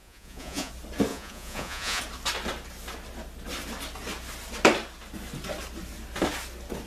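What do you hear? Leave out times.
Cardboard box being opened by hand: the packing tape along the top seam is cut and pulled, and the flaps are pried open, a run of scrapes, rips and sharp knocks of cardboard. A steady low hum sits underneath.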